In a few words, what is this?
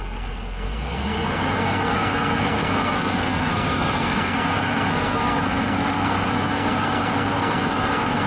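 excavator engine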